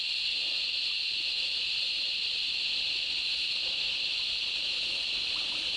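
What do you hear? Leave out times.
Outdoor bush ambience: a steady high-pitched hiss.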